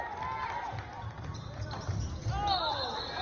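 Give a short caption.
Basketball game play on a hardwood gym court: sneakers squeaking in many short rising-and-falling chirps, the ball bouncing, and spectators' voices in the background.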